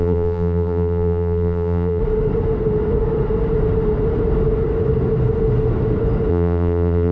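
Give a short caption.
Steady, loud machine hum from the elevated Keikyu railway, holding one constant mid-pitched tone over a broad rumble.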